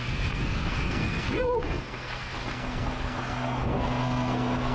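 Santa Cruz Megatower mountain bike rolling fast down a dirt trail, its tyres and frame rattling under wind noise on the helmet camera. About one and a half seconds in there is a brief squeak, then the rattle eases and a steady low buzz carries on as the bike coasts out onto smooth pavement.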